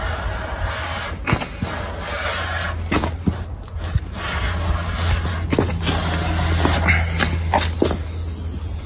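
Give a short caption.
Stanley Sweetheart hand plane cutting a chamfer along the edge of a solid ash tabletop.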